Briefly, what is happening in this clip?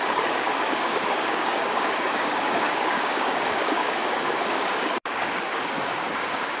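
Shallow river water rushing and babbling over rocks, a steady noise whose loudness jumps abruptly up or down several times.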